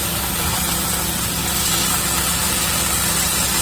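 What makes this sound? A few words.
frying steak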